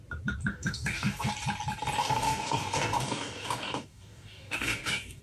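Liqueur poured from a glass bottle into a plastic measuring cup, gurgling and splashing for about three and a half seconds before it stops. Then a few light clicks as the bottle is capped.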